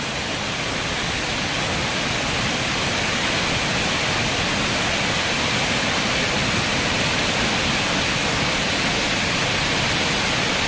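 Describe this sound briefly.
Water pouring over the curved overflow spillway of the Rama hydroelectric dam, a steady loud rush of falling water.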